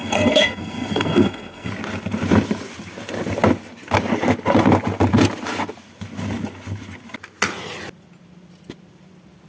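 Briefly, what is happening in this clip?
Dry sticks and twigs being handled and stacked onto a heap of dry grass for a fire lay.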